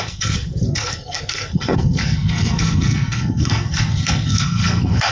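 Handling noise from a disassembled Canon LBP 2900B laser printer: a string of sharp plastic knocks, taps and rubbing as the parts are moved about and dust is cleaned from inside. The loudest knocks come right at the start, about two seconds in and near the end, over a steady low hum.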